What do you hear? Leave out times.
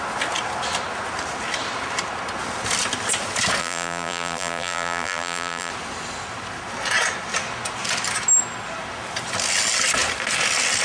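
Trials bicycle hopping and landing: scattered sharp knocks and metallic clinks as the tyres, rims and chain hit the ground, with short bursts of scuffing noise.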